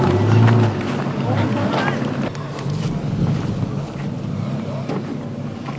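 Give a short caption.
Convertible sports car engine running and revving as the car drives.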